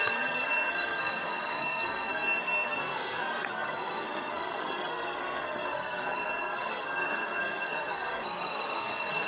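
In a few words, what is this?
train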